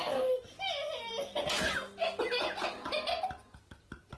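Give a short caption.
A small child giggling and laughing in short bursts.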